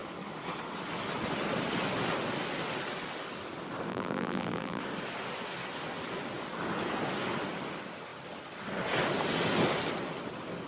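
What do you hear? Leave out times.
Sea surf.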